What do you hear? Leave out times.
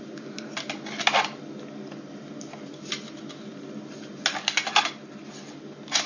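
Scattered small plastic clicks and knocks from handling a Panasonic HC-VX980 camcorder and its lens hood, a few separate taps over a low steady hum.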